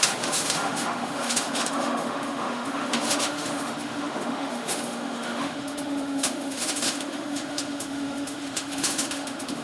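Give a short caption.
Underfloor-heating pipe being handled and laid over reflective foil film: scattered sharp clicks and crinkles over a steady low hum.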